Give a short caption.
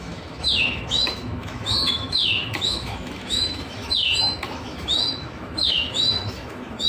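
Caged canaries chirping.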